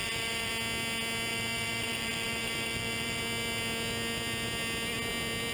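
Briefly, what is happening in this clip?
Drag-racing golf cart engine heard onboard, running at a steady pitch.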